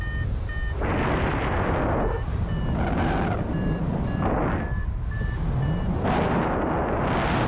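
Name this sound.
variometer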